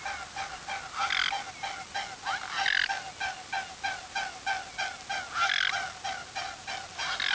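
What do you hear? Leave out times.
Waterfowl calling: a continuous run of rapid honking calls.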